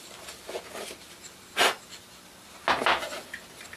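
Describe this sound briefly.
Handheld rotary tool running with a high whine whose pitch wavers as it bites, grinding out a hole in a small wooden sign base.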